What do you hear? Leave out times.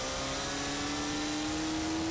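Yamaha R1 inline-four sports bike engine under hard riding, heard from the bike itself with a steady rush of wind.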